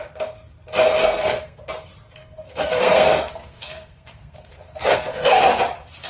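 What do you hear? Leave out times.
A PET water bottle crackling and scraping as it is turned on a hand-operated poly cutter and a plastic strip is pulled off through the blade, in about seven irregular bursts.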